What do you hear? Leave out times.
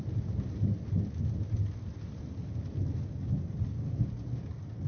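Heavy rain on the cabin's corrugated translucent roof: a steady rush of rain with a deep, flickering drumming rumble underneath.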